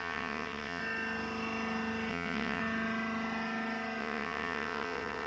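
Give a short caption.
A wood-shavings hydraulic baler's power unit, an electric motor and hydraulic pump, running with a steady multi-toned hum that swells slightly at times.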